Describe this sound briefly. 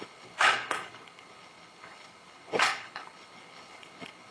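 The base cover of a Dell XPS 15 9500 being pried off with a plastic opening tool.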